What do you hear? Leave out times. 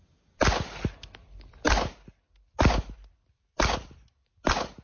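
Handgun shots.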